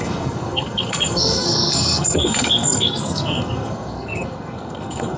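Small birds chirping in short, high calls, with one steadier high trill about one and a half seconds in. A few sharp knocks come about two and a half seconds in, over a steady background noise.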